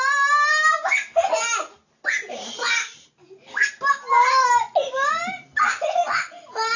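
Young children squealing and laughing in high-pitched, wordless cries: a long held squeal near the start, broken giggly bursts in the middle and more squeals near the end.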